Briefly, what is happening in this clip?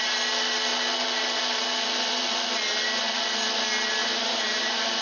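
A bandsaw runs and cuts a grooved wooden board.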